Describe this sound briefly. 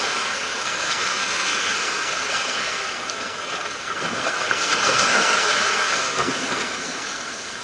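Small ocean waves washing against shoreline rocks.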